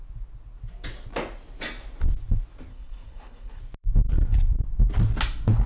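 Scattered light knocks and clicks. After an abrupt break about three and a half seconds in come louder low thumps and clatter as a baby pushchair's car seat and frame are handled.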